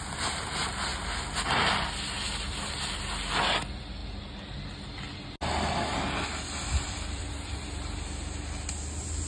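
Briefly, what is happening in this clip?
Gas welding torch flame hissing steadily as steel bracket strips are welded with a filler rod.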